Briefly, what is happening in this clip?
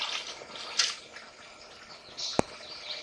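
Shallow muddy water sloshing and splashing as hands grope through it, with scattered drips and trickles.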